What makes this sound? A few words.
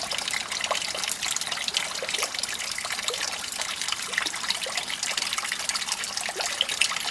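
water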